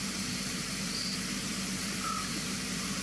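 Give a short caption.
Night ambience of frogs calling.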